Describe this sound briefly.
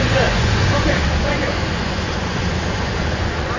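Indistinct, low conversation among several people over a steady low rumble.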